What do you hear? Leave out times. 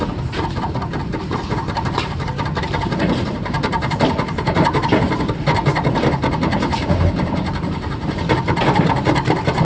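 A hard, blunt-edged flat tool scraping hardened mango tree sap off a car's painted body panel.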